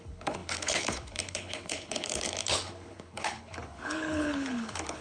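Thin plastic clamshell plant case being pried open and handled, giving off a quick run of crackles and clicks that dies down about three seconds in.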